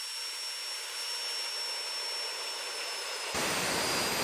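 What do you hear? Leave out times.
Homemade gas-turbine jet engine running hard: a loud, steady roar with a high turbine whine.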